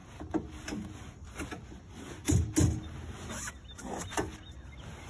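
Camouflage blind fabric rustling and scraping as it is pulled and worked into the blind's rail, with a scatter of knocks and clunks from the frame. The loudest are two sharp knocks close together about halfway through.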